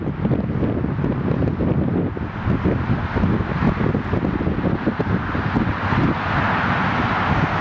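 Wind buffeting the microphone in a steady, fluttering rush, heaviest in the low end.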